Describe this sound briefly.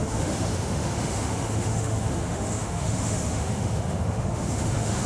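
Freight train of autorack cars rolling steadily past, a continuous rushing rumble of wheels on rail with a low steady hum from a diesel locomotive.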